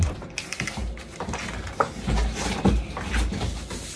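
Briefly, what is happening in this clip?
Irregular small clicks, knocks and rubbing of things being handled.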